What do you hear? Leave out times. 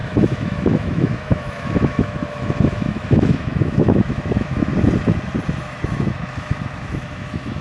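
Case IH Puma 215 tractor's six-cylinder diesel engine running steadily under load as it pulls a land leveller pushing soil.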